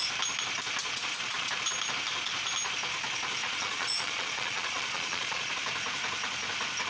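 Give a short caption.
Forging power hammer running and pounding a red-hot steel sickle blank with rapid, regular blows.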